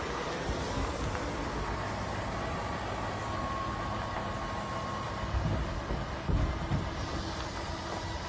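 Semi-truck's diesel engine running at low speed as the tractor-trailer moves slowly, a steady low rumble with a faint steady whine on top. A few low thumps come about six to seven seconds in.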